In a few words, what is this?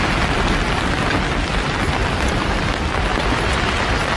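rain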